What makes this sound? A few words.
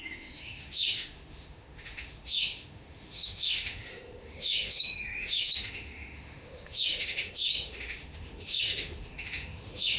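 bird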